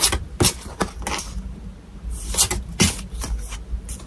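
Stiff card art prints being handled and slid against one another: a string of short, faint papery rustles and slides.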